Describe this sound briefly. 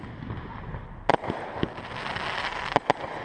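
Fireworks display.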